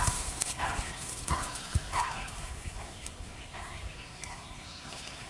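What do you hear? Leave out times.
Scattered light clicks and rustling of a nylon cast net and the mud and weed in it being picked through by hand for small fish.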